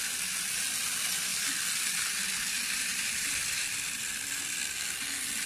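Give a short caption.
Steady, even hiss of background noise.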